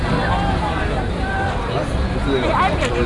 Baishatun, 苗栗縣通霄鎮 - Mazu Pilgrimage activity
Firecrackers and fireworks, Many people gathered in the street, Baishatun Matsu Pilgrimage Procession, Mazu Pilgrimage activity
Tongxiao Township, Miaoli County, Taiwan, 9 March, ~10:00